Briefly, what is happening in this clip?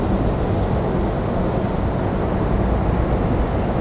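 Steady rumble of a moving Amtrak Empire Builder passenger train heard from inside a Superliner car: wheels rolling on the rails and the car body running, even and unbroken.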